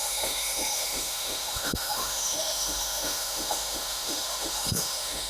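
Philips 3200 Series LatteGo coffee machine frothing milk: a steady hiss over a rapid, even pulsing, about five beats a second, as hot milk pours from the spout. Two sharper clicks come about one and a half and four and a half seconds in.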